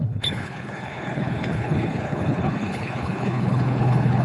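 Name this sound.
vehicle engine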